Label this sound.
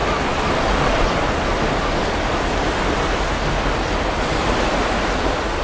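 ocean waves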